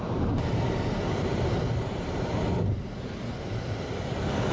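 Road and tyre noise heard from inside a car travelling on a freeway: a steady rush that drops off suddenly about two and a half seconds in, then builds again toward the end.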